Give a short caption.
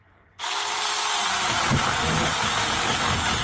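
Saker cordless mini chainsaw cutting through a frozen goat carcass.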